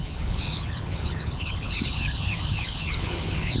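A bird calling: a quick run of about six short chirps, a few a second, about halfway through, over a steady low background rumble.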